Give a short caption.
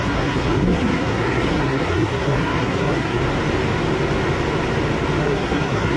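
Steady rushing noise with a low hum from a Falcon 9 launch pad in the last minute before liftoff.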